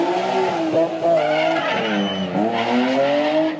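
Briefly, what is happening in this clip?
BMW E36 Compact rally car drifting in circles, its engine revving hard with the revs swinging up and down again and again as the tyres skid and squeal.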